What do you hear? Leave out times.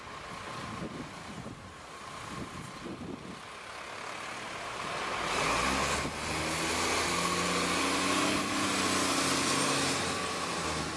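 Road traffic passing close by.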